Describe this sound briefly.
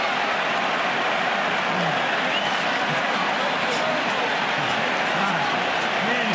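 Large arena crowd cheering and shouting, a steady dense wash of many voices with scattered individual shouts rising out of it.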